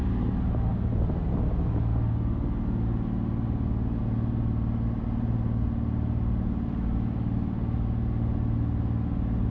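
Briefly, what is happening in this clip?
Motorized bangka outrigger boat under way: its engine runs steadily at cruising speed over the rush of water and wind.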